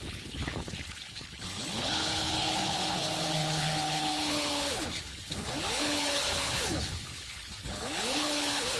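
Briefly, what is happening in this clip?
Electric motor and propeller of an RC model boat whining under throttle, the pitch rising and falling as the throttle is opened and eased off, over a hiss of water along the hull.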